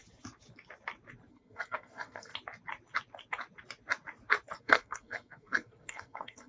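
Close-miked chewing of a mouthful of food with the lips closed: a quick run of small mouth clicks, sparse at first and busiest through the middle.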